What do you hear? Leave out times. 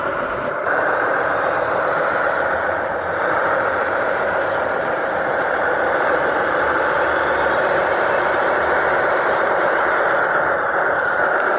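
Radio-controlled model dump trucks driving, their electric motors and gearboxes giving a steady whine that rises and falls in pitch with the throttle.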